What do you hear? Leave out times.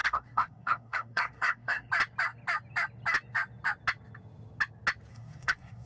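Turkey calling.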